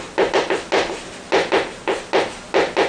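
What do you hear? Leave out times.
Chalk writing on a chalkboard.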